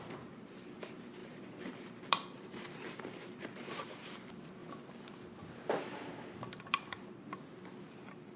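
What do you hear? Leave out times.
Yellow plastic glasses being wiped clean by hand: soft rubbing and rustling, with a couple of sharp clicks as the frame is handled.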